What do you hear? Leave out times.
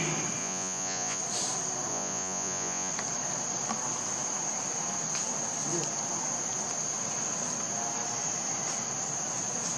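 Steady, high-pitched drone of forest insects, one unbroken tone.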